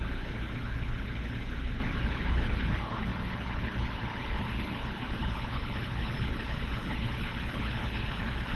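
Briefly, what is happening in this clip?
Diesel tour coach engine running steadily at low speed as the bus creeps forward, a constant deep rumble.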